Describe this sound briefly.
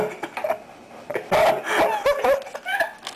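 A girl laughing hard in loud, repeated bursts.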